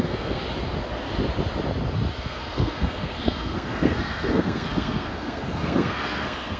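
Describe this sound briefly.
The turbofan engines of a Cessna 560XL Citation XLS business jet running as it rolls along the runway: a steady low rumble with a faint high whine.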